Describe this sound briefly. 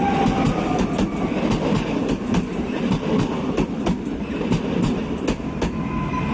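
Two coupled Koleje Małopolskie EN78 Impuls electric multiple units rolling in alongside the platform and braking to a stop. The wheels click over the rail joints, the clicks spacing out as the train slows. A whine falls in pitch as the train slows.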